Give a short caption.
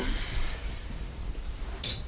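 Two metal-wheeled Beyblade spinning tops battling in a plastic stadium.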